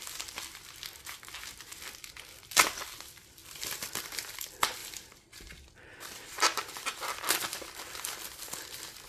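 Wrapping being crinkled, crumpled and torn as it is peeled off a coin roll by hand, with a few sharp crackles, the loudest about two and a half seconds in.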